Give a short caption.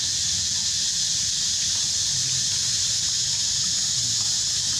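Steady high-pitched drone of forest insects throughout.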